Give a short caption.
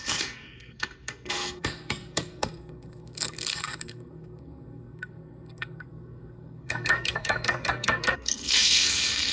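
Kitchen cooking sounds: scattered knocks and clicks of a bowl and utensils.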